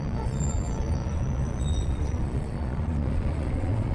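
Road traffic noise, a steady rumble of passing vehicles with engine hum. It swells as a vehicle passes near the end.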